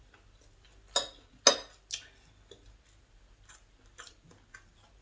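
Metal spoon scraping and clinking against a plate of fried rice, three short scrapes in quick succession about a second in, followed by faint chewing and mouth clicks.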